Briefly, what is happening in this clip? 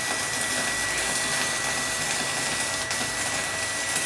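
Stick-welding arc running a 3.2 mm electrode along thin square steel tubing, fed by a Wintech WIN200 mini inverter welder at its maximum current: a steady, unbroken crackle and hiss. A faint steady high tone runs underneath.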